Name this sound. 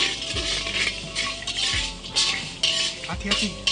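kitchen utensil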